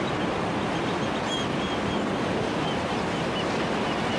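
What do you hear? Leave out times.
Sea surf washing and breaking on the rocks below a cliff: a steady, even rush of wave noise.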